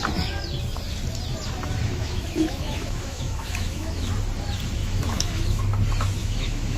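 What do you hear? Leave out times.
Birds chirping in many short calls over a steady low rumble.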